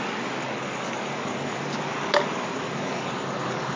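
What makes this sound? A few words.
traffic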